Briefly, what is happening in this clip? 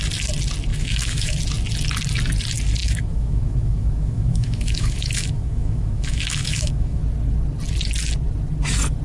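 Sticky, wet squishing and crackling of lipstick and petroleum jelly being pressed and worked together.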